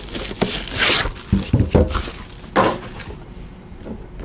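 Plastic shrink wrap crinkling and tearing as it is pulled off a sealed box of trading cards, in a few short rustling swishes with small knocks of the box being handled.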